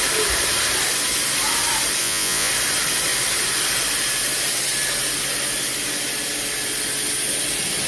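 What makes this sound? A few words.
machine shop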